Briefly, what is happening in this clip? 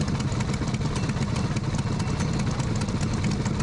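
Racing kart engines idling steadily.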